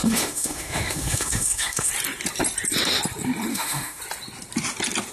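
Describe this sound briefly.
Two dogs, a Doberman and a small terrier, playing at a tethered volleyball: scattered short dog noises mixed with knocks and scuffles.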